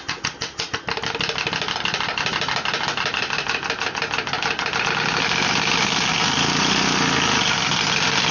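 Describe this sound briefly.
Open scroll compressor with its shell cut off, running with its loose top scroll held down by hand so that it compresses.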